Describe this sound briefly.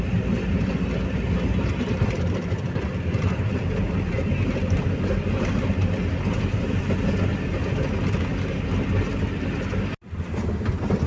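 Steady road and engine rumble heard from inside a moving car's cabin.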